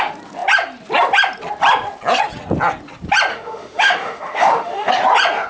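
Several dogs barking and yapping in quick succession, about three barks a second, some barks overlapping.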